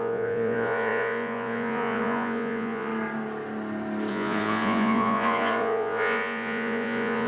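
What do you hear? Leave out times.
A ute's engine held at high, fairly steady revs through a burnout, its rear tyres spinning and squealing on the pad. The revs dip and climb again a few times.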